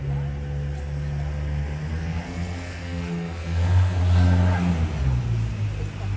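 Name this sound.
motor vehicle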